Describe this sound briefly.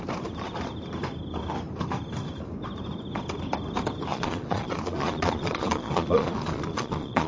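Horses' hooves clip-clopping on hard ground as several horses pass.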